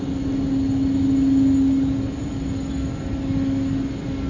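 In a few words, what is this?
ship machinery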